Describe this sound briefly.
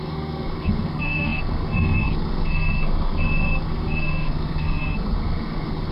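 Kubota KX057 mini excavator's diesel engine running, heard from inside the cab.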